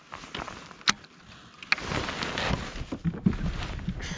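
A few sharp clicks, then, about halfway through, a rough, uneven rumble of strong wind buffeting the microphone.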